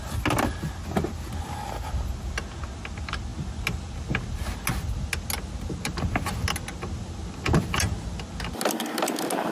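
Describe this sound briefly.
Irregular metallic clinks and clicks of a socket wrench with an extension working the 10 mm terminal bolts on a car battery.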